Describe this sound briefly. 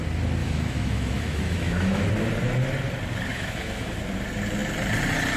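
Street traffic: a low motor vehicle engine hum.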